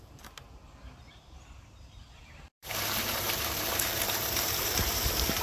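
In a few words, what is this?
fountain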